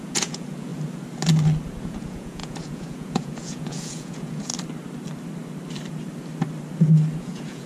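Cardboard trading cards and thin plastic card sleeves being handled: faint rustling with a few sharp clicks and taps as cards are slid into sleeves.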